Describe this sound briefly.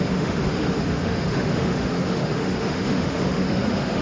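Automatic flip mattress tape edge sewing machine running, its sewing head moving along the mattress edge with a steady mechanical whir and hum.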